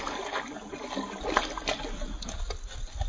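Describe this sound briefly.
A hooked red-bellied pacu thrashing and splashing at the water's surface as it is pulled in on a fishing rod.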